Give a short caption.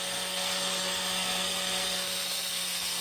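Angle grinder motor starting.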